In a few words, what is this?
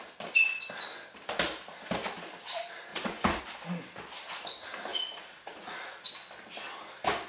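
boxing gloves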